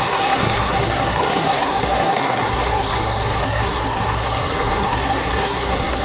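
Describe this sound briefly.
Scania R490's 13-litre straight-six diesel engine idling steadily.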